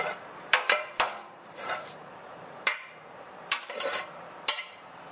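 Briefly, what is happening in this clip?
A metal spoon scraping and knocking against a stainless-steel pan as cooked cassava dough is scraped out of it: a rapid, uneven run of clinks, taps and scrapes, some of the scrapes squeaking with a sliding pitch.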